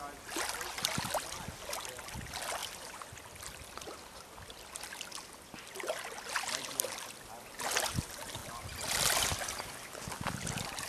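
Small waves lapping and washing against a pebble lakeshore in uneven swells, the loudest wash coming about two thirds of the way in.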